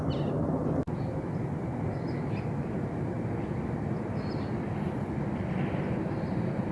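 Steady distant rumble of a Boeing 777-300ER jet airliner passing high overhead, with a few short bird chirps. The sound drops out for an instant about a second in.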